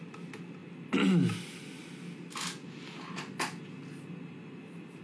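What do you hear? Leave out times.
A few faint clicks.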